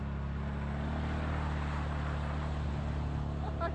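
Side-by-side UTV's engine running steadily at low speed, with a steady rush of tyre noise on a wet dirt road.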